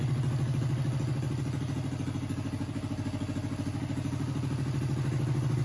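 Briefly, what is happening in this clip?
Minibike engine running steadily at idle, left running to heat-set new header wrap on its exhaust.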